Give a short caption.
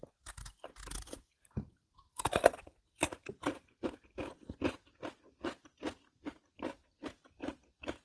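Close-miked crunching and chewing of crisp chamoe (Korean melon) flesh: a continuous run of wet, crunchy bites and chews.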